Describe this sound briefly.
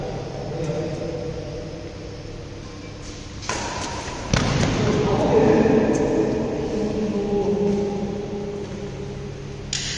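Badminton rackets striking a shuttlecock in a doubles rally: about ten sharp hits at irregular spacing, each ringing on in a large echoing hall, with players' voices calling out between shots.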